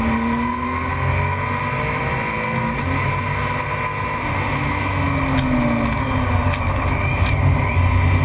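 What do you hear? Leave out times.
Racing motorcycle heard from its own onboard camera at speed: the engine's pitch climbs and drops again and again as it revs up and shifts through corners and straights, over a steady loud rumble.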